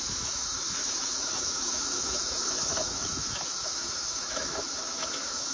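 Loud chorus of cicadas: a steady high-pitched drone with a lower steady hum beneath it, over the low rumble of a vehicle moving slowly along the road.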